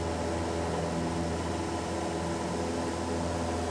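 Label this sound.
airplane engine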